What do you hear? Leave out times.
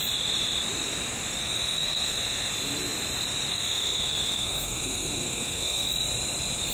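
Night insect chorus of crickets.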